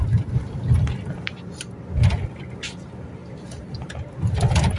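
Cabin noise of a car driving on a highway: a low rumble from the road and engine that swells and fades several times, with a few light clicks or rattles.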